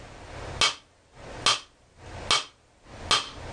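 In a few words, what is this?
hammer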